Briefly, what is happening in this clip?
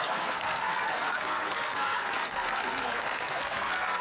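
Studio audience laughing and clapping, a thick wash of applause with many voices whooping through it.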